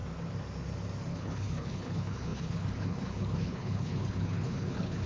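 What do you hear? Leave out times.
Kubota PRO688Q combine harvester's diesel engine running steadily.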